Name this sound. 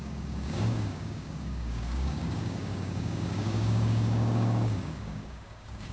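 truck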